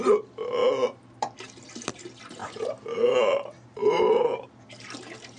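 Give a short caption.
A person retching and vomiting in four throaty heaves, with liquid splattering.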